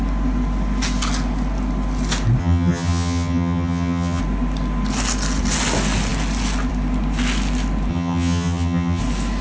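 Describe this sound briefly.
Soft rustles and a few light taps from hands smoothing out and turning over a cotton T-shirt on a wooden table, over a steady low hum.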